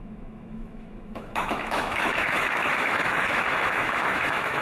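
The last chord of the choir and orchestra dies away into quiet, then about a second and a half in an audience starts applauding, a steady dense clapping.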